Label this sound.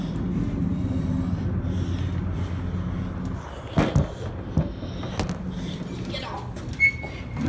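arcade machine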